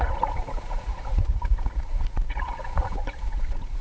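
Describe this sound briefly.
Muffled underwater sound picked up by a submerged camera: a low rumble with irregular gurgling of water.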